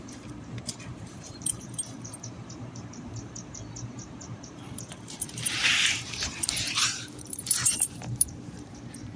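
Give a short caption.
A small dog's metal collar tags jingling in a few short bursts as the dog moves about, with light clicks and scuffs between them.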